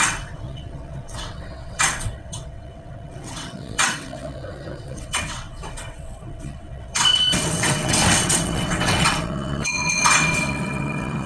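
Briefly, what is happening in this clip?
Tyne and Wear Metro train standing at a station: a few light clicks.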